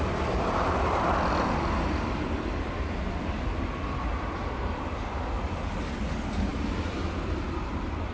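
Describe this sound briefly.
Sukhoi Superjet 100's two SaM146 turbofan engines at takeoff thrust during the takeoff roll. The noise is a steady jet sound with a deep rumble underneath, fading gradually as the airliner accelerates away down the runway.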